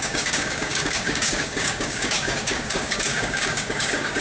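Sugarcane juice heating in a wide iron pan over a clay furnace for jaggery, with constant irregular crackling and popping as the juice comes toward the boil.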